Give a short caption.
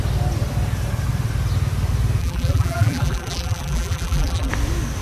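Rural outdoor ambience: scattered faint bird chirps over a steady low rumble.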